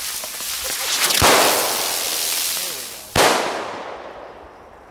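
Supreme buzz bomb fireworks spinning with a hissing buzz. The buzz is broken by two sharp bangs about two seconds apart, each bomb ending in its report, and the sound fades after the second bang.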